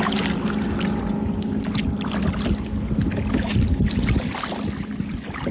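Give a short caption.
Kayak paddling on choppy water: paddle strokes splashing and dripping, with occasional sharp knocks, over a steady low hum.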